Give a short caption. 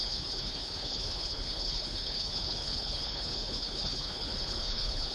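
Outdoor harbour ambience.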